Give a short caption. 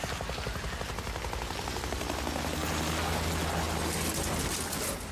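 Helicopter rotor chop: a rapid, even beating over a low engine drone.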